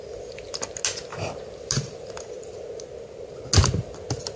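A few faint, sharp plastic clicks against near silence, the loudest about three-quarters of the way through: a plastic spudger prying the rear camera module of a Samsung Galaxy S3 loose from its connector.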